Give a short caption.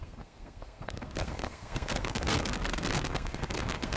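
Indian express passenger train running at speed, heard from an open coach window: wheel and rail noise with wind buffeting the microphone.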